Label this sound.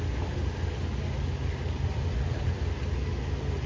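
boat engine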